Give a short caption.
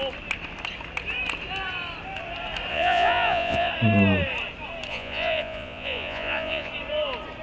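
Open-air tennis court sound from a doubles match: distant voices of players and onlookers calling out, with faint clicks of ball strikes.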